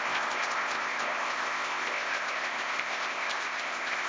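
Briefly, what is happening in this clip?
A large audience in a concert hall applauding: dense, steady clapping without a break.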